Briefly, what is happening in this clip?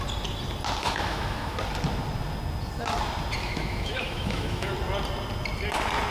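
Badminton racket strikes on a shuttlecock.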